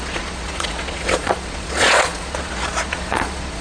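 Tape being peeled off the packaging of a set of paintbrushes: a few small clicks and crackles, with one short rip about two seconds in.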